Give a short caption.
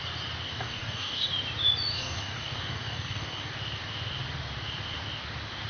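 Woodland ambience.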